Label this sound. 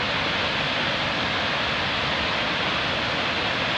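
waterfall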